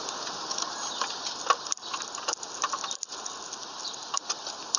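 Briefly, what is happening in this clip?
European greenfinch cracking and husking sunflower seeds in its bill: a steady, irregular run of sharp clicks and crackles.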